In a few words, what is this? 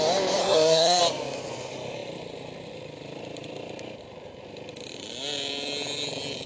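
dirt bike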